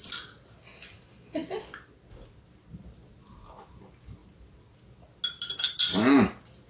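A metal spoon clinks against a drinking glass near the start, then faint small sounds of sipping, and a short voiced "mm" about six seconds in.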